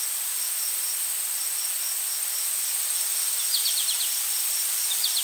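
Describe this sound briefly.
Insects chirping in a steady, high-pitched chorus with a rapid repeating pulse.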